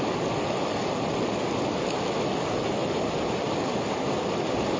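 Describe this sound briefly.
Fast mountain torrent rushing over rocks: a steady sound of white water.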